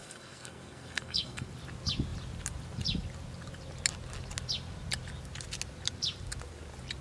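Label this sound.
bird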